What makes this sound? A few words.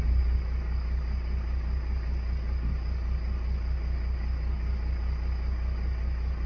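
rumble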